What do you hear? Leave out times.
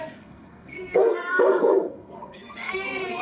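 A dog barking.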